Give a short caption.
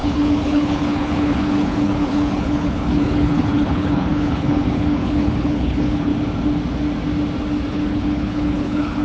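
Jet engines of a United Boeing 737 at takeoff power as it lifts off and climbs away: a steady roar, with a constant low hum running under it.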